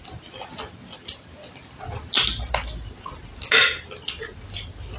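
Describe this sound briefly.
Close-up eating sounds: chewing and wet mouth noises of jollof rice with fried plantain, broken by irregular sharp clicks and taps of cutlery against the glass dish.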